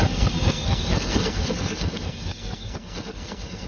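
A dense, noisy passage of a 1960s rock album recording that fades steadily in level.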